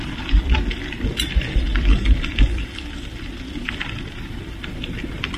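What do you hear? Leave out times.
Mountain bike rolling along a gravel dirt trail: a steady crunch and rattle of tyres and frame on loose grit, with scattered small clicks.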